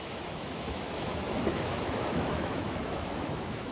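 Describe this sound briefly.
Sea surf washing against the rocks and concrete blocks of a breakwater, with wind buffeting the microphone.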